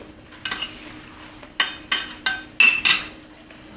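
Metal spoons clinking and scraping against ceramic and glass dishes as someone eats, about six sharp clinks in quick succession, the loudest near the end with a short ring.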